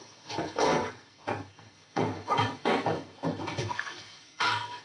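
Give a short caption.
Metal cookware (a large pot lid and a bowl) clattering and knocking in a stainless-steel sink as it is washed and handled, in irregular clanks.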